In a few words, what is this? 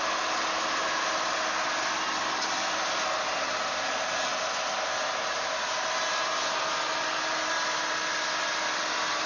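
combine harvester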